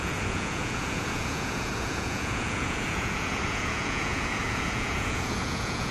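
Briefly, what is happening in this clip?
Steady rush of water pouring over a low-head dam and running through the rocky rapids below it.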